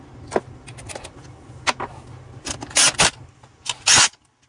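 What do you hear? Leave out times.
Hand-tool work on a transfer case: light clicking and parts handling.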